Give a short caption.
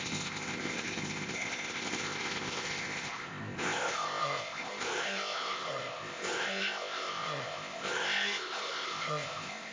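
Yamaha RX-King's two-stroke single-cylinder engine running through a Creampie aftermarket expansion-chamber exhaust with aluminium silencer.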